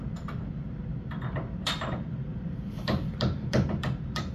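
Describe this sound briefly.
Irregular metal knocks and clanks from work on a fairground ride's steel frame and checker-plate floor, about a dozen sharp strikes, some singly and some in quick runs.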